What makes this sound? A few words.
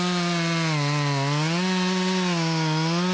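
chainsaw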